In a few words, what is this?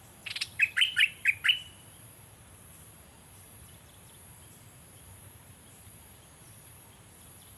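bulbul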